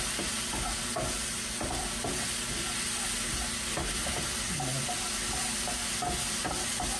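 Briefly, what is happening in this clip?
A sofrito of chopped onion and peppers sizzling in a frying pan, with a wooden spoon scraping and knocking against the pan as it is stirred. The sizzle is steady, with scattered short clicks from the spoon.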